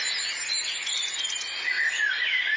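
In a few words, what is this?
songbird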